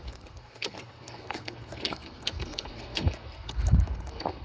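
Golf clubs without head covers clattering in a carried golf bag, with footsteps and scattered clicks of handling. One heavy low knock about three and a half seconds in is the loudest sound.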